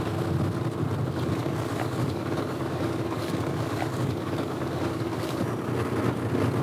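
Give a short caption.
Boat engine running steadily with a low, even hum, under a hiss of wind and water.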